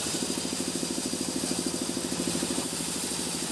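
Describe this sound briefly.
Sawmill log band saw running steadily.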